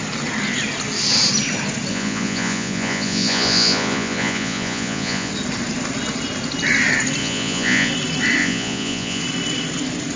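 Outdoor ambience with a steady low rumble and short bird calls: two high calls in the first few seconds, then three lower calls close together near the end.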